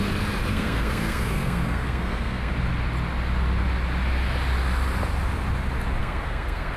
Jianguo N. Rd., Taipei - walking on the Road
walking on the Road, Traffic Sound, Motorcycle Sound, Pedestrians on the road, Binaural recordings, Zoom H4n+ Soundman OKM II